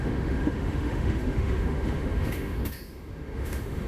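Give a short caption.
Freight cars of a mixed manifest train rolling past: a steady heavy rumble of steel wheels on rail, with a faint high steady whine from the wheels and a few scattered clanks.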